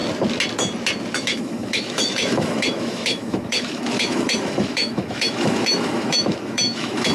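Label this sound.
hammer on anvil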